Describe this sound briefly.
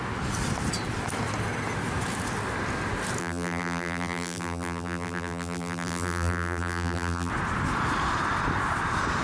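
Soil being scraped and dug out of a small hole with a shovel and gloved hands, over steady wind noise on the microphone.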